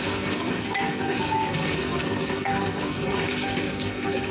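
Chicken curry sizzling and bubbling in a clay handi as it is stirred, with two sharp knocks, one about a second in and one near the three-second mark.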